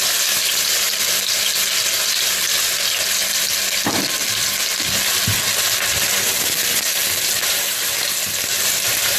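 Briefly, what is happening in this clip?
Chopped onion sizzling in hot ghee with whole spices in a stainless steel pot, loudest as the onion goes in and slowly easing off. It is stirred with a silicone spatula, with a few light knocks against the pot.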